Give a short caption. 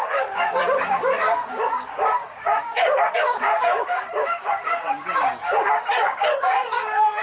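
A pack of hunting dogs yelping and barking together, many high voices overlapping without a break.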